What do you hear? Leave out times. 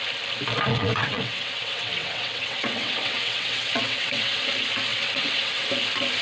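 Raw shrimp, fried pork, garlic, onion and tomato sizzling in hot oil in a pot while being stirred with a wooden spatula, a steady frying hiss with scattered clicks of the spatula against the pot.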